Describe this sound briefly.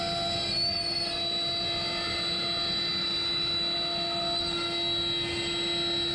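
Avid CNC router spindle running with a steady high whine while its 1/8-inch downcut spiral bit cuts a slot into a wood panel, over a steady rushing noise.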